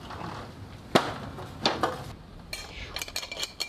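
An aluminium ladder being handled: two sharp metal clicks a little over a second apart, then lighter clinks and a brief metallic ring near the end.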